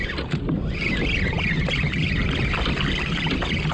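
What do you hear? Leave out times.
Water lapping against a fishing kayak's hull, with irregular knocks and clicks of gear on the boat.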